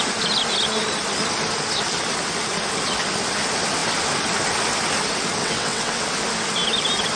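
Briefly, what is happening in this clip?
Steady rush of a cascading waterfall, with an insect's buzzing hum fading in and out.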